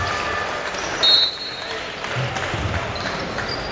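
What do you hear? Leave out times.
Referee's whistle blown in short shrill blasts.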